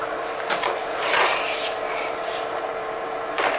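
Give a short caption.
Steady hiss with a constant hum, as of the inspection camera's recording noise, broken by a few short sharp clicks.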